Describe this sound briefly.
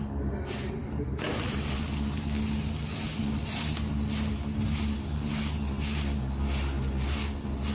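Gobhi paratha sizzling in ghee on a hot tawa.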